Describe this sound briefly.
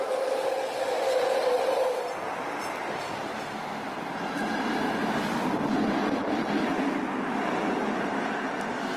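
Rail transit running by: a BART train approaches on elevated track.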